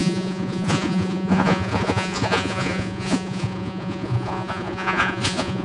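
Large cardboard laptop box being handled on a tile floor: light knocks, scuffs and rustles, coming thicker near the end as the box is tipped up, over a steady low hum.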